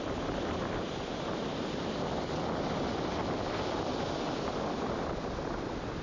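Steady wind buffeting the microphone, mixed with the wash of surf breaking on the rocks.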